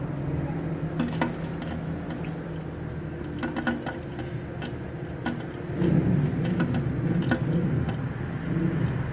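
A steady low mechanical hum, like a running engine, that swells about six seconds in, with a few light taps and clicks scattered over it.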